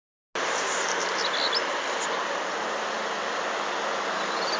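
Steady outdoor hiss of a summer field, with small birds chirping: a few high calls about a second in and a quick run of rising chirps near the end.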